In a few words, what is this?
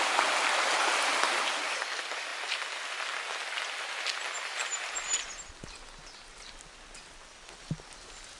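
rain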